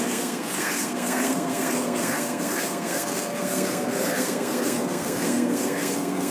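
Board eraser being scrubbed back and forth across a chalkboard, wiping off chalk writing in quick rhythmic strokes, about three a second; the rubbing stops abruptly near the end.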